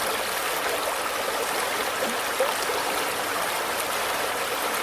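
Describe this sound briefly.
Shallow forest stream running over pebbles and stones: a steady babble of rushing water with many small splashes and gurgles in the ripples.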